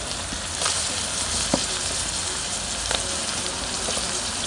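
Chopped onions and tomato sizzling steadily in hot coconut oil in a pan, with a few light clicks.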